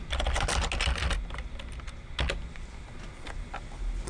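Typing on a computer keyboard: a quick run of keystrokes in the first second and a half, then a few scattered key presses.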